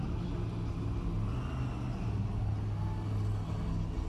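Max-D monster truck's supercharged V8 engine running steadily at moderate revs, a deep, even engine note.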